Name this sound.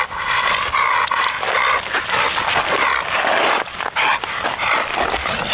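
dog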